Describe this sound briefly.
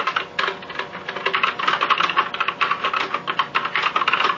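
Fast typing on a computer keyboard: rapid key clicks in quick runs.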